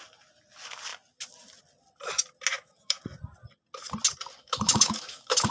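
Handling noises: irregular clicks, scrapes and rubbing as hands work a spark plug and its plug cap against a grass cutter engine. They come thicker in the last two seconds.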